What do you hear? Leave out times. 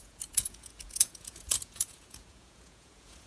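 Metal handles of a balisong-style folding tool clicking and clacking as it is swung open and shut by hand: clusters of sharp clicks.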